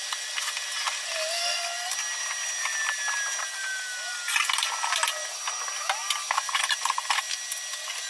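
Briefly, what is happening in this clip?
Drawers being fitted into a wardrobe: a string of light clicks and knocks from the drawers and their runners.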